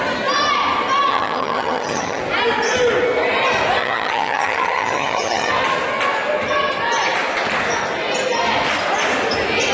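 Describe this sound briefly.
Basketball bouncing on a hardwood gym floor over steady crowd and player voices, echoing in a large hall.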